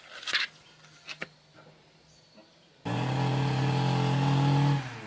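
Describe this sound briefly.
A few light clicks of handling.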